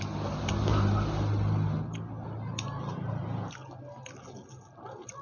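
Close-up wet chewing and mouth clicks of a person eating by hand, over a low steady hum that swells and then stops abruptly about three and a half seconds in.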